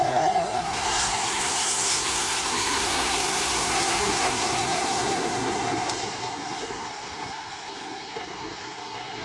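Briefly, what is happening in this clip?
A field of 410 sprint cars racing on a dirt oval, their 410-cubic-inch V8s running at high revs as one dense engine noise. It swells and fades as the pack goes round.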